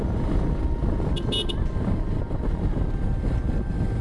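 Motorcycle ride with heavy wind rumble on the microphone over the engine, and a short high vehicle horn beep about one and a half seconds in.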